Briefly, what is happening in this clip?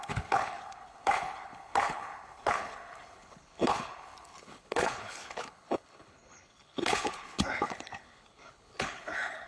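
Mil-Tec hatchet chopping into thick log rounds on a chopping block to split them.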